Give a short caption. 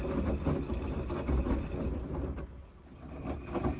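Gorenje WNEI front-loading washing machine's drum turning a wet load during the main wash: a steady motor hum with water sloshing and laundry knocking against the drum.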